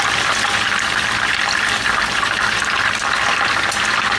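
Chicken drumsticks sizzling in shallow oil in a frying pan: a steady sizzle with many small crackling pops.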